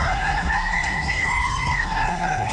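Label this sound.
siren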